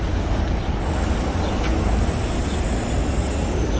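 Steady low rumble of outdoor city ambience: traffic noise with no clear single source, and a faint tick about two seconds in.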